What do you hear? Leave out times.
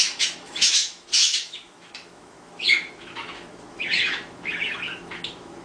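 Pet budgerigars calling.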